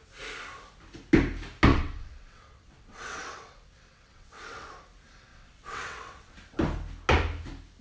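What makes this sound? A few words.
breathing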